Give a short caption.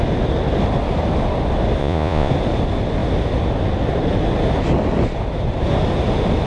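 Steady, loud rush of wind over the microphone of a bicycle speeding downhill.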